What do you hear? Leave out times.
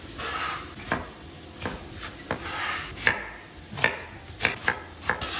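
Knife chopping vegetables on a cutting board in sharp, irregular strokes, over the steady sizzle of pork belly frying in lard in the pan.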